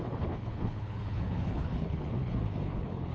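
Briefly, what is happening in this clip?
Sport motorcycle engine heard from the rider's seat, its note falling slowly as the bike slows.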